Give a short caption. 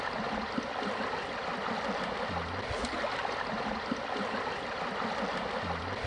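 Steady rushing and babbling of stream water.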